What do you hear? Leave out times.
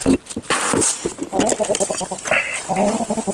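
Damp casting sand being dug and scraped by gloved hands in a plastic tub: gritty crunching and scraping strokes.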